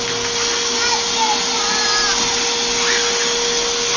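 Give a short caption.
Shop vac running steadily: a constant rush of air at the hose nozzle with a steady hum.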